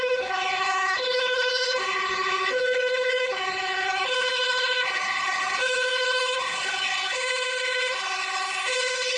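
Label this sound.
fire engine siren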